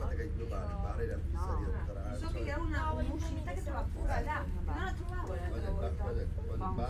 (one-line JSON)
{"title": "Zona Industriale, Porto Nuovo, Trieste, Italy - outside cafe ambience", "date": "2013-09-09 16:50:00", "description": "coffee break in a cafe at Zona Industriale, Porto Nuovo, an area with many small businesses, stores and warehouses.\n(SD702, DPA4060)", "latitude": "45.63", "longitude": "13.78", "altitude": "1", "timezone": "Europe/Rome"}